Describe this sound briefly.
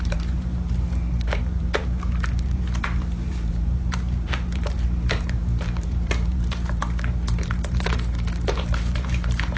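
Hands working a lathered bar of Tone cocoa butter soap, the foam crackling and clicking in a dense, irregular patter, over a steady low hum.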